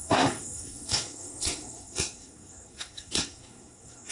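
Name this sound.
soldering iron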